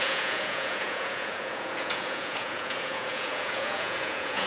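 Ice hockey game sound in a rink: a steady scraping hiss of skate blades on the ice, with a few sharp clacks of sticks and puck about two and three seconds in, over a steady hum.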